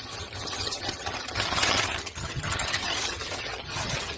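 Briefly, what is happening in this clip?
Irregular rustling of plastic packets and bags with light knocks and clicks as small stock items are picked up and sorted into cardboard boxes and plastic crates.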